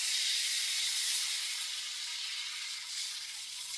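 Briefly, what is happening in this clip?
Vinegar poured from a jug into hot oil and fried lemongrass in a wok, hissing and sizzling loudly.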